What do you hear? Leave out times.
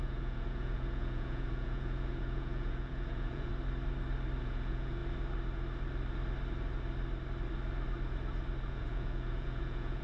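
Light aircraft's engine and propeller running steadily in flight, heard inside the cockpit as a constant low drone with no change in pitch.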